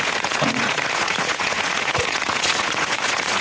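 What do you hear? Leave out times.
Steady rain falling, mixed with water being poured from a mug into metal pots. A few sharp knocks stand out.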